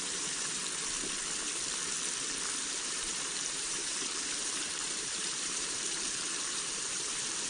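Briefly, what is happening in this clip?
Steady rush of water, heavy rain and floodwater, heard as an even, unbroken hiss.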